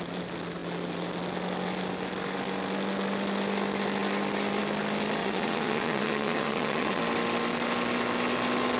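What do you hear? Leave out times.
1962 Matchless G50 single-cylinder racing engine heard from on board at racing speed, its note sinking and climbing several times as the rider works the throttle through the bends, with wind rush over the bike.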